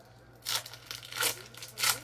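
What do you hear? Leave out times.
A trading-card pack's wrapper crinkling as it is handled.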